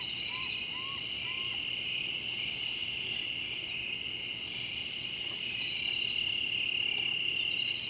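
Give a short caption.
Night insect chorus.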